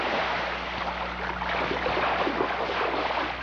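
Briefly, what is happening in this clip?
Swimming-pool water splashing and sloshing continuously as a small child wades through it.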